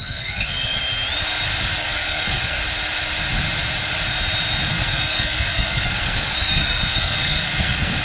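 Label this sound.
cordless drill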